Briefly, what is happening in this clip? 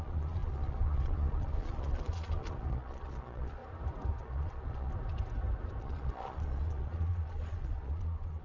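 Steady low rumble of a car's engine and tyres heard from inside the cabin while the car creeps along in slow traffic.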